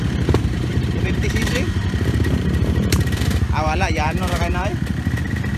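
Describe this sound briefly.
Dirt bike engines running at low revs with people talking over them.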